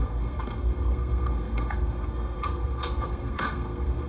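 Irregular light clicks and taps of drywall screws and a plastic parts organizer being handled, with one sharper click about three and a half seconds in.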